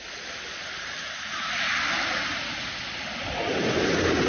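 Small waves breaking and washing up a sandy beach, in two swells, the second louder and building near the end.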